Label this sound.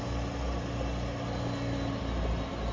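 excavator engine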